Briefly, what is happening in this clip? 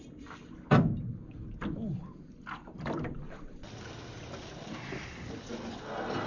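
Knocks and clunks from an aluminium jon boat's hull as a man moves about in it.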